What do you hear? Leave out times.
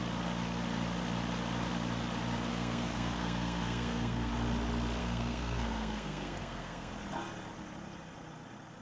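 A 1953 Hartzell 12-inch exhaust fan running at full speed: a steady electric-motor hum under a loud rush of air.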